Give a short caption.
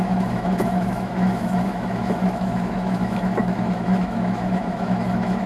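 Steady low mechanical hum of room background noise, with a few faint brief clicks and taps from small craft pieces being handled.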